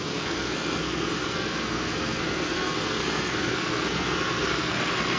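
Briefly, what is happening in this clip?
John Deere 6930 tractor's six-cylinder diesel engine running steadily while pulling a four-furrow reversible plough.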